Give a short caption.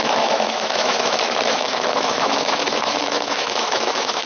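Car tyre crushing a pile of small crunchy fish-shaped crackers.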